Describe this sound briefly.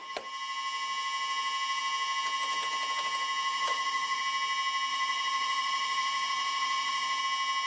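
A three-phase electric motor running on an Allen-Bradley variable frequency drive, with a steady high-pitched electrical whine.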